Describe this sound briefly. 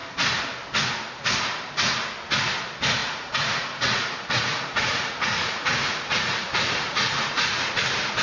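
Norfolk & Western Class J No. 611 steam locomotive starting away.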